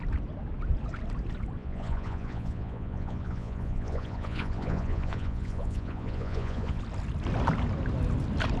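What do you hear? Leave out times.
Canoe under way on choppy water: water lapping and trickling along the hull, with a few paddle splashes, over a steady low rumble of wind.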